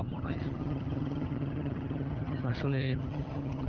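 TVS Apache RTR 160 4V motorcycle's single-cylinder engine running steadily while riding at about 30 km/h.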